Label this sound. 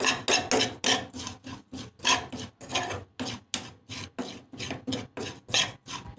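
spoon stirring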